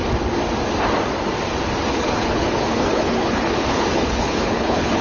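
Steady rumbling roar of a large fire burning through parked buses, with a low engine hum underneath and a faint crack about half a second in.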